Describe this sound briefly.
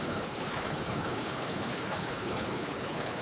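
Continuous loud foundry plant noise.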